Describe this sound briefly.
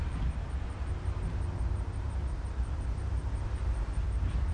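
Several Kansas City Southern diesel-electric locomotives heading a freight train pass close by: a loud, steady low engine rumble mixed with the noise of wheels on rail.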